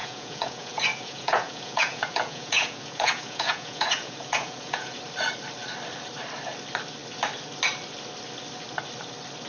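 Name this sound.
potato masher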